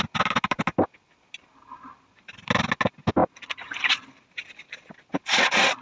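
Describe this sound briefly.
Felt hat hood being pulled and stretched by hand during hat shaping: bursts of scratchy rubbing and crackling.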